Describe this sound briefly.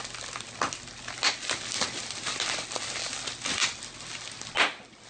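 Plastic bubble wrap crinkling as a small child's hands squeeze and twist it.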